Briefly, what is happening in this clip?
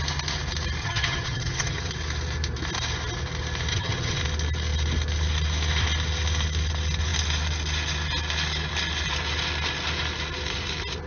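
Stick welder's arc crackling and sizzling steadily as a rod burns along a steel crossmember weld.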